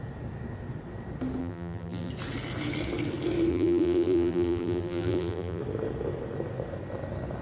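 Hot coffee poured in a thick stream through a strainer into a stainless-steel flask, starting about two seconds in and loudest around the fourth second. A hollow note under the splash rises slowly in pitch as the flask fills.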